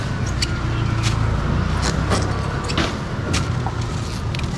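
A motor vehicle's engine rumbling past, swelling for about three seconds and then easing off, with scattered sharp knocks and clatter on top.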